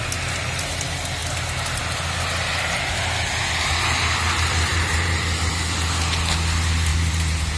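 Rain falling on leaves and ground, a steady hiss that swells a little mid-way, with a few sharp drip ticks near the start. Underneath runs a low, steady engine-like hum that stops near the end.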